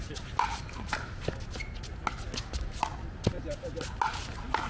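Pickleball rally: paddles striking the hollow plastic ball with sharp pops, five hits in about four seconds at an uneven pace.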